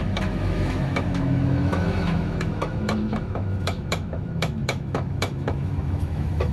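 A hammer tapping on metal: scattered blows at first, then a quick steady run of strikes, about three a second, from about halfway. A low steady rumble lies beneath.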